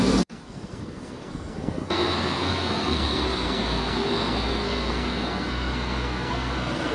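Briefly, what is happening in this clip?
Double-decker diesel buses running as they pass close by in street traffic.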